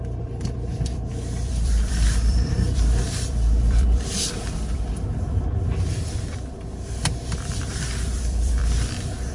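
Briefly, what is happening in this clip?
Steady low rumble and hum of road traffic, with irregular light scuffs and taps over it.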